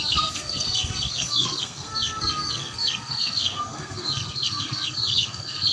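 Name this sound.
rooster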